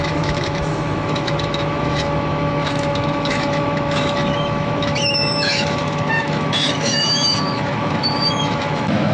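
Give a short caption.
Link-Belt 330 diesel excavator running under load as it lifts and carries a heavy oak trunk, with a steady hydraulic whine over the engine and scattered sharp clanks and knocks.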